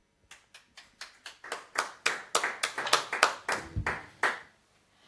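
Sparse hand clapping from a small group of listeners, starting faint about half a second in, growing louder, and stopping about a second before the end.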